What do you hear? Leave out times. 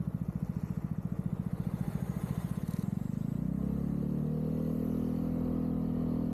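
Vespa GTV 300 scooter's single-cylinder engine running steadily while riding.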